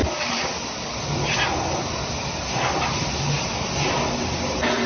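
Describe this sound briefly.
Compressed-air spray gun hissing steadily as it sprays a coating onto a ceramic toilet. The hiss changes abruptly several times.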